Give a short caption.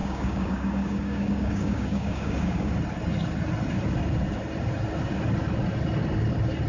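Minibus engine and road rumble heard from inside the passenger cabin as the van drives.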